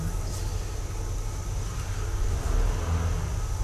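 Steady low background rumble and hum with faint hiss; no distinct events.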